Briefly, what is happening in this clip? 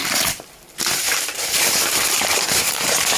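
Paper padded mailer crinkling and rustling as it is handled.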